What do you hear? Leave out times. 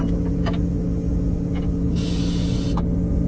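Valve seat cutter on a seat-and-guide machine cutting a valve seat in a cast-iron John Deere 6068 cylinder head.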